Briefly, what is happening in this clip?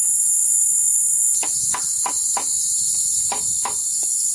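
Steady, high-pitched insect chorus. Over it come scattered hollow knocks and clusters of taps as bamboo poles are handled, set down and struck.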